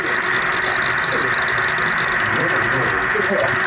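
Steady hiss with faint, distant voices under it.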